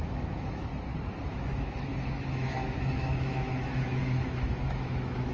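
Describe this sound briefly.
A motor vehicle's low engine hum over steady outdoor background noise.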